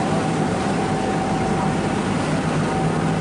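Steady engine drone with a constant whine above it, unchanging in level and pitch.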